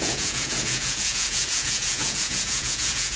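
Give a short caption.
Sandpaper on a hand sanding block rubbed back and forth over body filler on a plastic Yamaha TZR250 fairing panel, in quick, even strokes: the filler being knocked back lightly by hand.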